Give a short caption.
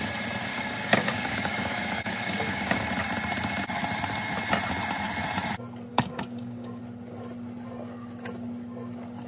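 KitchenAid Artisan stand mixer running with its flat beater in a bowl of flour and dough.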